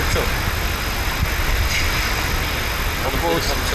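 Indistinct voices of people close by, over a steady low rumble.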